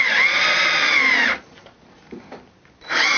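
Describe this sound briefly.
DeWalt cordless drill/driver driving wood screws into pre-drilled hardwood.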